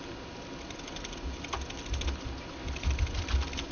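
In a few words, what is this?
handling noise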